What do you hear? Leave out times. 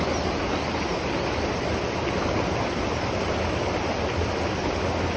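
River water rushing steadily over rocks.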